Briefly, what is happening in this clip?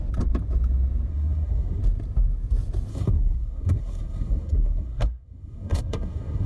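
Car door clunks and handling noises as the rear door of a parked car is opened and things are reached for on the back seat, with several sharp knocks and clicks over a low steady rumble.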